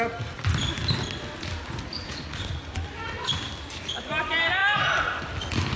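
Indoor football play on a sports-hall floor: thuds of running feet and the ball being kicked, with short squeaks and voices calling out, echoing in the hall.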